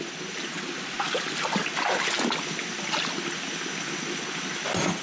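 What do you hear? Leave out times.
Steady rush of flowing water.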